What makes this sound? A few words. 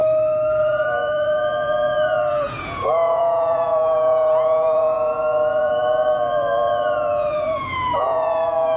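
dog howl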